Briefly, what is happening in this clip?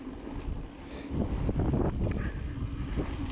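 Wind rushing over the camera microphone while a mountain bike rolls down a dirt trail, with frequent knocks and rattles from the bike over rough ground.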